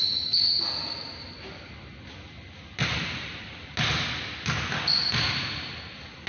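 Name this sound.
basketball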